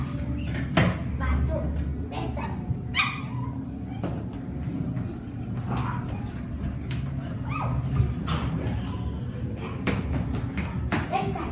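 Children imitating puppies with short high-pitched yelps and whimpers, one sharply rising about three seconds in, over a steady low hum and a few knocks.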